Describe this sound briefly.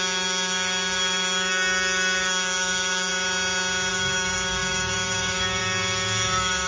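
Small electric motor driving a 3D-printed resin gear pump, running at a steady pitch with a whine as it pumps soapy water to a miniature hydraulic cylinder lifting a 300-gram weight.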